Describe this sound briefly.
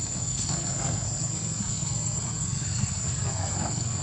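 Steady high-pitched insect chorus droning without a break, over a low steady rumble.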